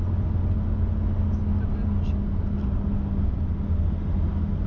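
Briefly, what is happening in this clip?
Steady low hum of a car's engine and tyre noise heard from inside the cabin while driving at an even speed.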